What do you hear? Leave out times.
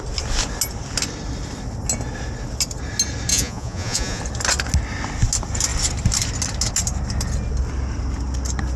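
A climbing rack of metal carabiners and gear clinking and jangling in scattered light clicks.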